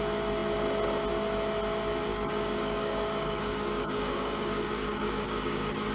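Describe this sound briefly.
Small lathe motor running steadily with a turning tool cutting a spinning Alumilite resin pen blank, a steady hum with a hiss.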